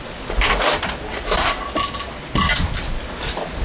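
A few scattered knocks and rustles of someone moving about and handling things while fetching an item out of sight, the loudest about two and a half seconds in, over a steady hiss.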